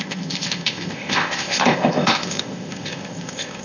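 Small plastic Lego pieces being handled, giving a few separate light clicks and clatters.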